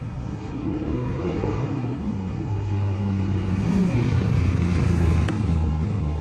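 Diesel engine of a large touring coach pulling along the street and passing close by, a low drone that grows louder to a peak about four and a half to five and a half seconds in.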